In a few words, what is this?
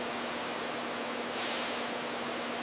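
noise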